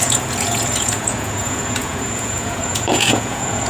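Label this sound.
rooster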